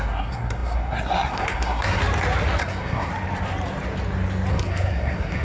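Outdoor football-match sound: players and onlookers shouting and calling across the pitch, too far off for words to be made out, with a few sharp knocks about two to two and a half seconds in, the loudest moment.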